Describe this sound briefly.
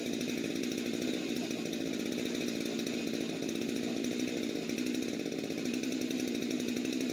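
Jonsered 2186 two-stroke chainsaw running steadily with a 32-inch bar.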